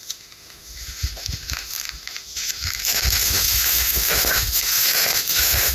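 Crackling, crunching rustle of dry grass and brush underfoot, starting about halfway through after a quiet first half.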